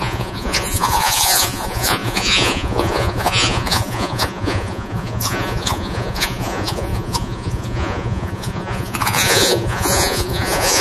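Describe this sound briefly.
A man chewing and slurping a mouthful of Indomie goreng fried noodles mixed with ketoprak, with many short wet clicks.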